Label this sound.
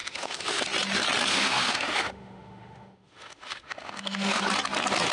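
objects crushed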